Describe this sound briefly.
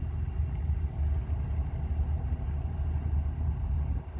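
CSX diesel-electric locomotive idling with a steady low rumble.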